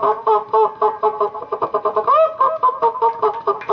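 Mimicry artist imitating poultry calls into a microphone: a fast, even run of short pitched calls, about seven a second, bending in pitch, heard through the stage sound system.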